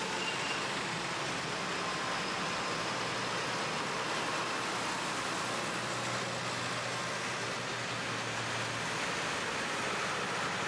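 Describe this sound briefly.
Diesel farm tractors, vintage and modern, running as they drive past in a line.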